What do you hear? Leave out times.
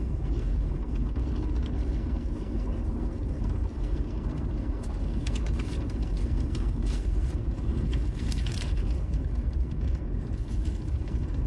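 Car cabin noise while driving on a highway: a steady low rumble of engine and tyres on the road.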